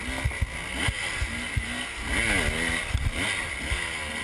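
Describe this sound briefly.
KTM enduro motorcycle engine being ridden, its pitch rising and falling with the throttle.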